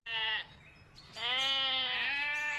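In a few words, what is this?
sheep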